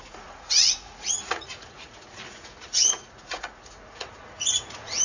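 Zebra finches calling in a series of short, high chirps, the loudest about half a second in. These are the worried parents calling to their chick while it is handled.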